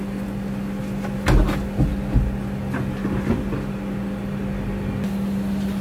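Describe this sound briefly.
Indoor room tone: a steady low electrical hum.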